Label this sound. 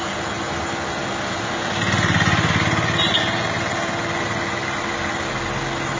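engine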